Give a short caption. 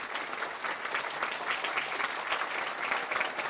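Theatre audience applauding.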